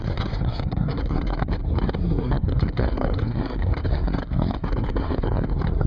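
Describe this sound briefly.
Wind buffeting the microphone over choppy water washing and splashing against stone riprap.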